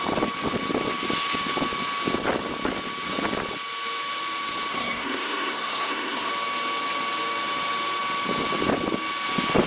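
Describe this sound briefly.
Electric pressure washer's motor and pump running with a steady high whine while its spray hisses against concrete, sped up in fast-motion playback.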